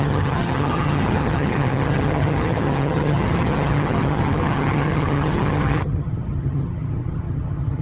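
Road traffic on a city street: cars going by in a steady wash of engine and tyre noise. About six seconds in it cuts abruptly to a much quieter, dull background hum.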